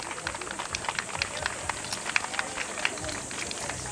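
Scattered, irregular sharp claps and clacks, several each second, over a faint murmur of voices.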